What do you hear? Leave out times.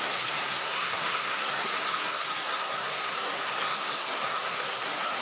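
Mountain stream rushing over and around boulders, a steady rush of white water with the microphone close to it. A faint steady tone runs through it.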